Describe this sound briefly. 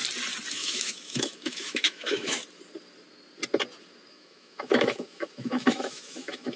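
Owl scrambling up off her eggs and out of the wooden nest box.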